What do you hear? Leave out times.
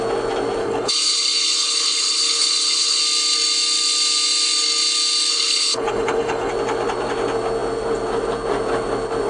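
Drill press running and drilling into an aluminium block: a steady motor hum with cutting noise, cut off abruptly at several points.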